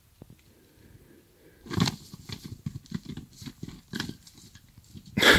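Irregular crunching and rustling in dry grass and brush, starting about two seconds in after near silence, with a louder scraping burst near the end.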